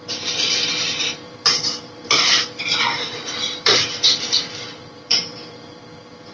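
Metal spoon stirring and scraping around a stainless steel bowl of liquid in several short strokes, followed by a few sharp clinks and clicks.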